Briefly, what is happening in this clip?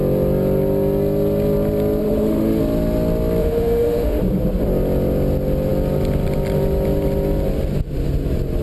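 2012 Ford Mustang Boss 302's 5.0-litre V8 heard from inside the car under full throttle.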